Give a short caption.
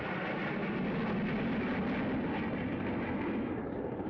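Formation of jet aircraft passing overhead.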